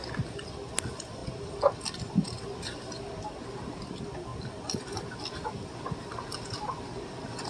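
Raccoon chewing dry cat food kibble: faint, irregular crunches and clicks, with one sharper click about half a second in.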